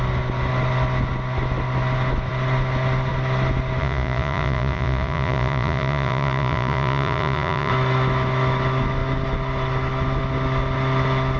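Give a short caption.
1957 Johnson Sea Horse 18 hp two-cylinder two-stroke outboard motor running steadily under way, its pitch holding constant as it pushes the small runabout along.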